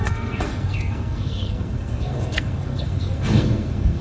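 Steady low outdoor rumble with faint short bird chirps, and a few crisp clicks from a cat chewing dry kibble.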